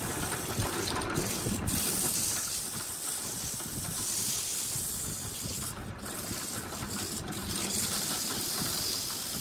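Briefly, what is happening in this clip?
Sandpaper held by hand against a wooden vase spinning on a wood lathe: a steady hiss of abrasive on turning wood, with a few brief breaks.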